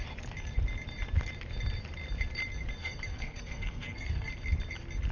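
Night insects chirping in a steady, pulsing high chorus, with scattered faint ticks and low thumps, like movement or handling near the microphone.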